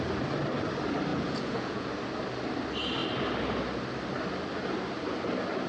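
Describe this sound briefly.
Steady background noise, like room or distant traffic hum.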